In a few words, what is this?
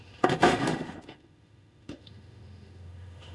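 frying oil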